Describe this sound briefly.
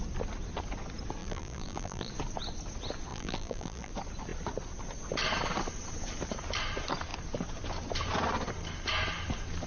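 Horses' hooves clip-clopping on a dirt track as two horses are ridden along.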